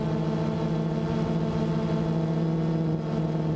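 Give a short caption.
DJI Phantom 2 quadcopter's electric motors and propellers in flight, a steady multi-pitched buzzing hum that shifts slightly in pitch now and then, heard from the camera mounted on the drone itself.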